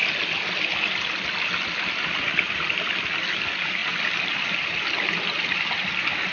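Hot spring water flowing and trickling steadily.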